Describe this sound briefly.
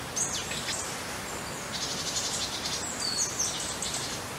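Birds calling outdoors.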